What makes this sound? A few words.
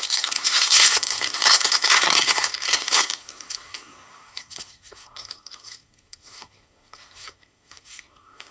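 card pack wrapper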